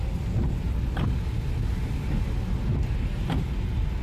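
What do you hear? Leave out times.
Steady low rumble of a car driving on a wet road, heard from inside the cabin. Over it.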